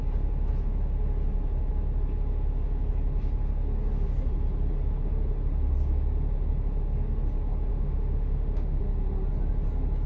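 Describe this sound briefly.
Steady low rumble of a public bus's engine and tyres heard from inside the cabin while the bus is moving, with a few faint rattles.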